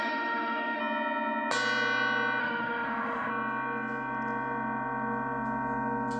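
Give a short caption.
UFIP Ictus Lokole gongs struck one after another with a mallet: five strokes, each adding a new bell-like pitch, all ringing on together.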